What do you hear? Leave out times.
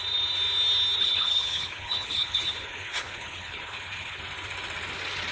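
Sonalika tractor's diesel engine running as its hydraulic tipper raises the trailer bed to dump a load of soil.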